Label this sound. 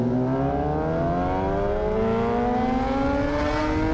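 motorcycle engine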